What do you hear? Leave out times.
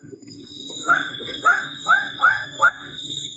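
An animal calling.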